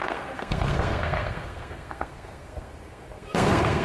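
Fireworks exploding in the sky: a quick run of crackling pops at the start, a bang with a low boom just under a second in that fades into crackle, then a louder bang with a rumbling boom about three and a half seconds in.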